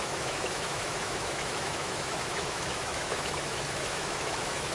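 Water rushing steadily over a concrete weir, an even hiss of flowing and spilling water.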